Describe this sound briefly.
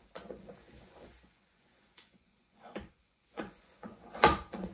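Bench vise being worked by its handle: irregular metal clicks, rattles and short knocks as the handle bar is turned and slides.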